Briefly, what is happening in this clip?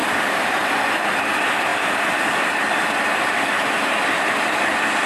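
KiHa 40 diesel railcars standing with their engines running steadily at idle.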